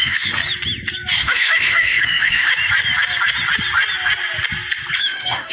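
Basketball shoes squeaking on a hardwood court during live play: many short, high squeaks rising and falling in quick overlapping succession, with scattered low thuds underneath.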